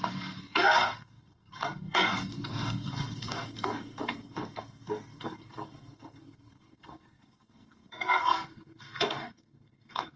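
Spatula scraping and tapping against a nonstick frying pan as a semolina paratha is pressed and turned over. The sound comes in short, separate scrapes and knocks with brief pauses between them.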